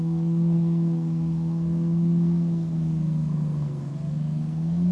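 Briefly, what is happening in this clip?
Suzuki Carry mini truck's small engine running at steady revs under load as it pushes a deep pile of wet leaves. Its note wavers.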